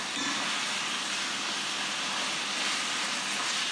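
Beef tenderloin sizzling steadily in hot oil in a frying pan as it is seared and turned with tongs.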